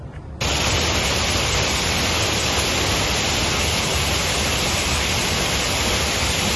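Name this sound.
static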